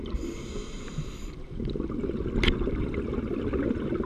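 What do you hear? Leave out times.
Scuba diver breathing through a regulator underwater.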